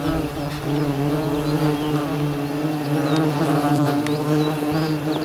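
A flying insect buzzing close to the microphone, a steady hum that wavers a little in pitch, with one brief knock about three and a half seconds in.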